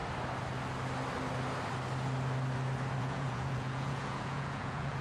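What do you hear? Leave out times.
Cars and pickup trucks driving across a railroad grade crossing.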